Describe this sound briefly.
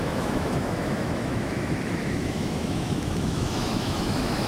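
Wind buffeting the microphone over the steady wash of surf breaking on the shore, swelling a little in the later part.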